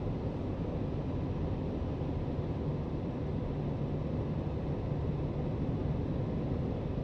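Steady road noise inside the cabin of a 2021 Chevrolet Suburban Z71 cruising on the road: tyre rumble from its off-road tyres with the 5.3-litre L84 V8 running smoothly at cruise.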